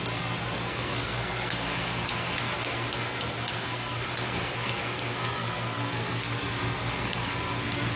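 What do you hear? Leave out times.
Irregular light clicks and taps of hard plastic as a jointed fashion doll is handled and its arms and legs are bent and posed, over a steady low hum.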